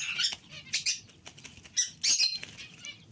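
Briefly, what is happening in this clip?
Red-crowned kakariki bathing in a shallow water dish, beating its wings in the water in quick irregular bursts of splashing and fluttering, with a few short high calls among them.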